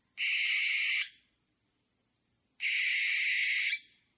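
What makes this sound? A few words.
owl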